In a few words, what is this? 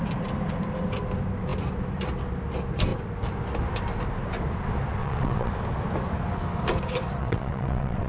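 background rumble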